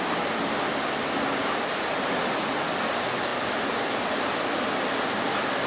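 Steady, even rushing noise with no distinct events in it.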